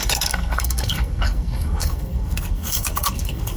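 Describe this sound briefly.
Close-up eating of a Chinese flatbread burger stuffed with tofu skin, sausage and lettuce.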